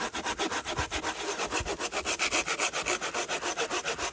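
Bahco Laplander folding saw cutting through a dry, dead log with quick, even back-and-forth strokes, about eight or nine a second.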